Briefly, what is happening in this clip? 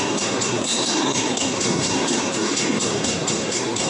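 Autorack freight cars rolling past close by: a steady rumble of steel wheels on rail, with repeated clacks and knocks as the wheels cross rail joints.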